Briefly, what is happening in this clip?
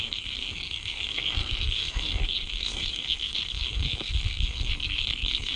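A dense chorus of many frogs calling at once.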